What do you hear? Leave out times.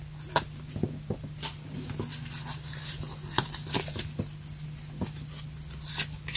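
Pokémon trading cards handled and flipped through by hand.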